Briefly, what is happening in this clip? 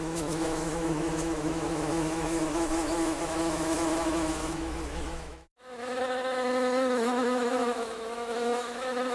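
Bee buzzing: several separate recordings of a steady, droning buzz, each cut off by a short silence before the next begins, the pitch differing from one recording to the next. A brief loud swell comes just after the third recording starts.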